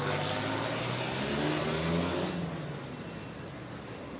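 A motor vehicle's engine accelerating past, its pitch climbing steadily for about three seconds, then fading away over steady street traffic noise.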